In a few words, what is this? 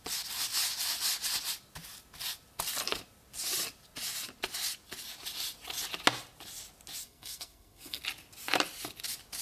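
metal filing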